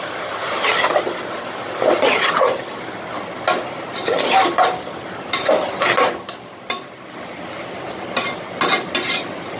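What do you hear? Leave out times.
Perforated metal ladle stirring and scraping onions and tomatoes frying in a pressure cooker, with irregular scrapes and clinks against the pot over a faint steady sizzle.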